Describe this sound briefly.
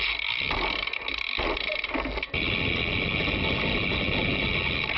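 Wind rushing over the microphone of a camera mounted on the front of a mountain bike riding a dirt trail, with rattles and knocks from the bike and front tyre over rough ground.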